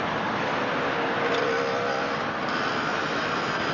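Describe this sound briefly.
Steady city traffic noise from passing cars and motorcycles, recorded on a home video camera's microphone.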